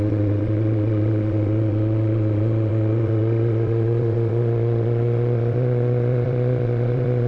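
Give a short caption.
2019 Kawasaki ZX-14R's inline-four engine heard from the rider's seat.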